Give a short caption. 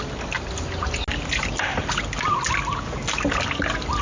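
Kitchen knife chopping on a wooden cutting board.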